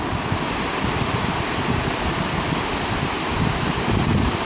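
Mountain river swollen after heavy rain, rushing over a small stepped cascade: a steady rush of falling and churning water, with a low rumble that swells about four seconds in.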